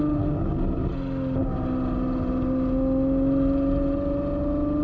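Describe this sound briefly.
Ferrari 812 GTS's 6.5-litre V12, fitted with a Novitec exhaust, heard from the open cockpit. It drones steadily at part throttle with a slowly rising pitch.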